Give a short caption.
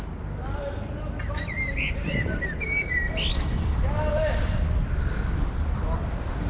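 Small birds chirping a few times, over distant people talking and a steady low rumble.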